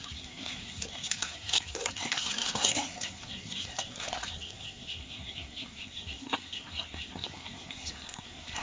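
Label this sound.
water splashing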